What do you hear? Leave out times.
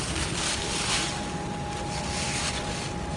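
Paper towel rustling and crinkling as fingers rub leftover eggshell off an egg soaked in vinegar, over a steady low rumble.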